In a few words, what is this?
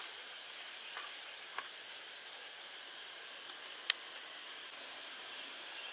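bird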